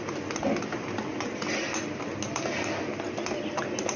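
Metal wire whisk beating thick semolina cake batter in a ceramic bowl: irregular light clicks of the wires against the bowl, a few a second, over a soft swishing of the batter.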